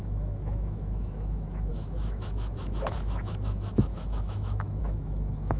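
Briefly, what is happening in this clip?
Golf club striking balls on a practice range: a handful of sharp, separate cracks.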